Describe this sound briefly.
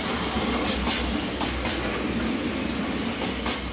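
EH500 electric locomotive hauling a container freight train approaches and passes close by, growing steadily louder.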